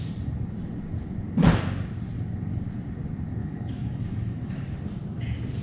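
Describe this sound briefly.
A motorcycle helmet being put on and fastened: rustling.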